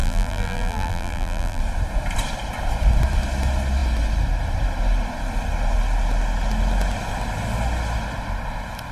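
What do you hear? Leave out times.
Town-centre street ambience heard on the move.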